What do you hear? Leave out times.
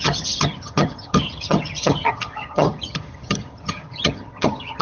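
Wooden pestle pounding soaked almonds, fennel seeds, cumin and black peppercorns in a large mortar, grinding them for sardai.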